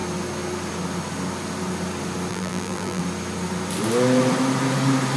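Countertop blender motor running steadily as it blends a liquid ice-cream base. About four seconds in there is a click and the motor speeds up to a higher, louder pitch.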